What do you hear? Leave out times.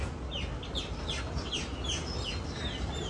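Birds calling.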